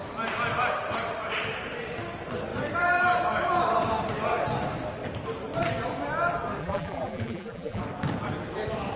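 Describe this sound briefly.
Indoor basketball game: a ball bouncing on a wooden court and players calling out, echoing in a large sports hall.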